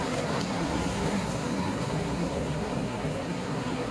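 Steady outdoor road noise: a low rumble with a hiss above it.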